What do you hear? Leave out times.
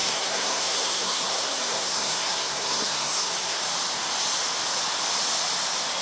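Steady hiss of steam escaping from a ridable-scale live-steam locomotive.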